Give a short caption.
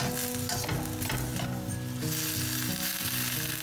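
Choy sum sizzling as it is stir-fried in a steel wok, with the spatula clacking and scraping against the wok again and again.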